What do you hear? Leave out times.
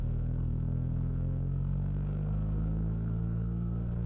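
Motorcycle engine heard from on board while riding at road speed, its note dropping and climbing again a few times as the rider changes gear and accelerates.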